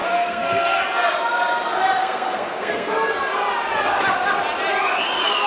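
Crowd of boxing spectators shouting and calling out, many voices overlapping at a fairly steady level.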